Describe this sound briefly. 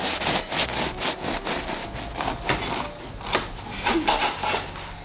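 Knife slicing a loaf of rye sourdough bread: a run of quick, irregular sawing strokes through the crust.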